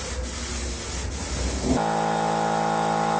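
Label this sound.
hum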